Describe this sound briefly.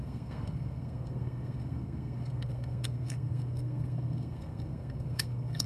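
Small metallic clicks and scrapes of a hand tool working in the aluminium body of a 1950 Johnson TN-26 outboard carburetor, prying the float's holding pin free.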